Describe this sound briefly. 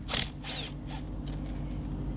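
A steady low mechanical hum, like an engine running.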